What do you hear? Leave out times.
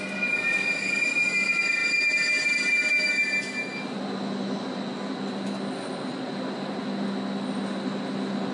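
ÖBB electric locomotive and double-deck coaches pulling into the platform. As the locomotive passes, a loud rush of running gear carries a falling whine.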